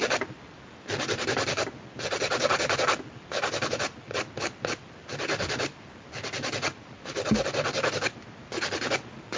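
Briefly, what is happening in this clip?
A half-moon nail file rasping against acrylic nails in short, uneven strokes with brief pauses between them.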